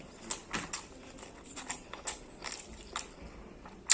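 Close-miked eating by hand: scattered wet mouth clicks, lip smacks and chewing, with one sharper crunch about four seconds in as he bites into a fried chilli.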